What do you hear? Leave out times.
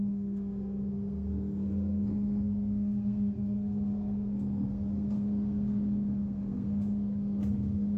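Dnipro-T203 trolleybus heard from inside the passenger cabin: a loud, steady electrical hum with a strong low tone and overtones while it stands.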